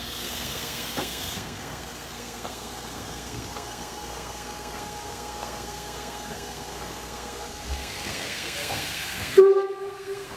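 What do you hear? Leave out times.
Steam locomotive 50 3610, a German class 50 2-10-0, hissing steam at a standstill.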